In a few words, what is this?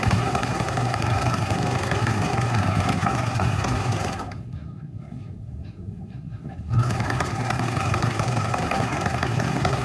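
sewing machine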